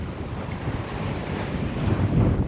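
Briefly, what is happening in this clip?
Wind buffeting the microphone over the rush of waves and water streaming along the hull of a sailing yacht under way in a fresh breeze.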